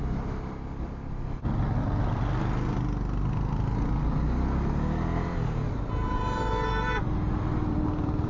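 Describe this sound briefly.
Honda CB300F single-cylinder motorcycle engine running under way, with heavy wind rush over the microphone.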